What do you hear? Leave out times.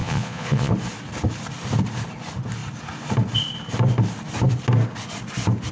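A solvent-dampened paper towel rubbed hard against a wooden cabinet door in quick, uneven strokes, scrubbing off paint overspray.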